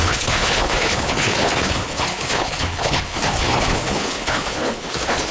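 A horse's hooves striking the ground as she moves about, a run of irregular footfalls.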